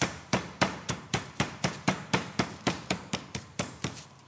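Metal meat mallet pounding a chicken breast thin through plastic sheeting on a wooden cutting board, flattening it for escalope. A quick, even run of about seventeen thuds, roughly four a second, that stops shortly before the end.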